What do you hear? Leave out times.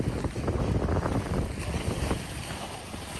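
Wind buffeting the microphone over sea waves washing against the rocks of a breakwater.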